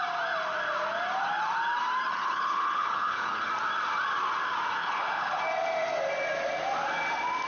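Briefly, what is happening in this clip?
Sirens of Mercedes-Benz Atego fire engines turning out on a call.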